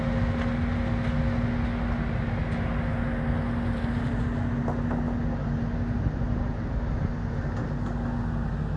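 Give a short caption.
Diesel engine of a Volvo tracked demolition excavator running steadily with a constant hum.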